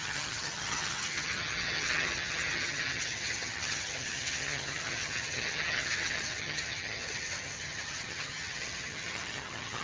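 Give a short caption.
One-bagger concrete mixer running on site: a steady low engine drone with a broad hiss over it.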